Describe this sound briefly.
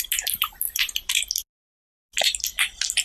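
A cat eating raw meat strips, close-miked.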